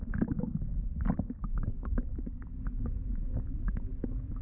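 Muffled underwater sound: a low rumble of moving water with many small clicks and pops and a faint steady hum underneath.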